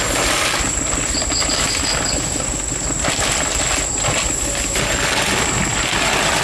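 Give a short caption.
Rustling of leaves, branches and a plastic bag as fruit is picked by hand and tipped into a woven basket, over a steady high-pitched insect drone.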